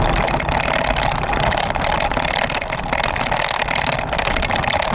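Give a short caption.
Jeep Wrangler driving over a rough dirt trail: steady vehicle noise with frequent small knocks and rattles.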